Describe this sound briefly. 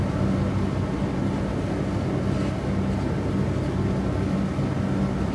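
A vehicle engine idling, a steady low hum that holds at an even level throughout.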